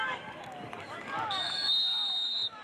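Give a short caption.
Many overlapping voices calling out during a football play.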